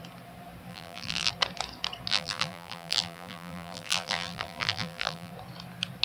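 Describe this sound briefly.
Handling noise close to the microphone: irregular light clicks and taps, some in quick clusters, over a steady low hum.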